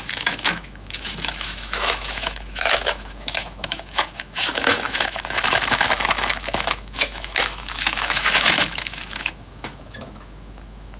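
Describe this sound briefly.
Thin clear plastic food trays crinkling and clicking as they are handled, in irregular crackly bursts with many sharp clicks.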